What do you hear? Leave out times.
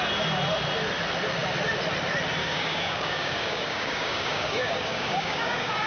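Steady, loud outdoor background noise with indistinct distant voices mixed in.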